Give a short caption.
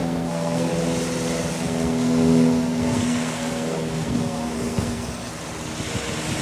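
Steady low hum of boat engines, several tones held together, with gusts of wind on the microphone a few times.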